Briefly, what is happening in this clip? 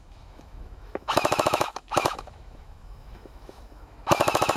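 Electric airsoft rifle firing four short full-auto bursts, each a rapid even rattle of shots.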